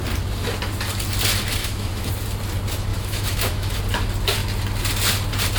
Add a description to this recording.
morgens in der bäckerei, tütenrascheln, bestellungen, wechselgeld, soundmap nrw - social ambiences - sound in public spaces - in & outdoor nearfield recordings